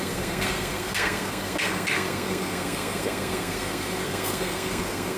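Steady low rumble of a gas wok burner, with three sharp metallic clinks between about a half and one and a half seconds in: a metal ladle knocking against metal cookware.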